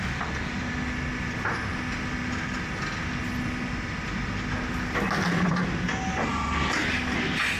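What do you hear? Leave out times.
QTJ4-18 hydraulic cement block machine running with a steady hum.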